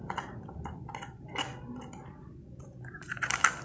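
Soft, crumbly ice block handled over a wooden bowl: faint scattered clicks and crumbling scrapes, then a louder burst of crunching near the end as a block is lifted to the mouth.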